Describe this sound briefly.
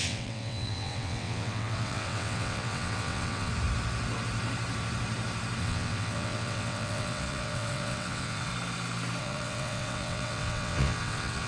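Fadal VMC4020 HT CNC vertical machining center milling a metal part.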